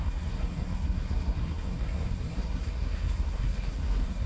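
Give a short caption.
Slow city traffic heard from a moving car: a steady low rumble of engines and road noise.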